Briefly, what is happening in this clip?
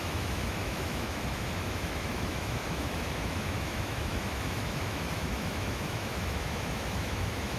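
The Rhine Falls: a large waterfall's loud, steady rush of white water pouring over rocks, an even noise with no break.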